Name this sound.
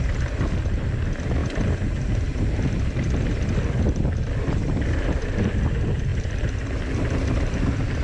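mountain bike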